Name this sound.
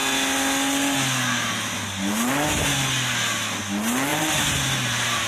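car exhaust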